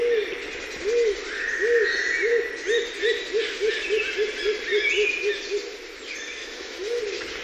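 Rose-crowned fruit dove calling: low hoots under a second apart that quicken into a run of shorter coos, about five a second, fading out about five and a half seconds in, with slower hoots starting again near the end. Other birds whistle and chirp in the background.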